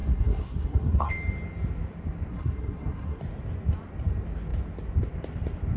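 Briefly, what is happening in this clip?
A paper craft with a clear plastic lid being handled and pressed with the fingers.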